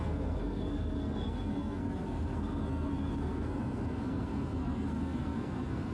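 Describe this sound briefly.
Diesel locomotive pulling a passenger train into the station.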